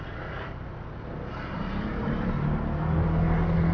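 Street traffic noise, then a motor vehicle's engine running close by. Its steady low hum grows louder from about halfway through.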